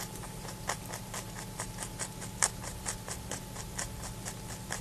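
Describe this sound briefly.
Pet rabbit crunching and chewing a piece of carrot right at the microphone.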